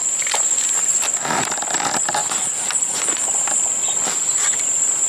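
Steady high-pitched insect trilling, one unbroken tone, with scattered light clicks and rustles over it.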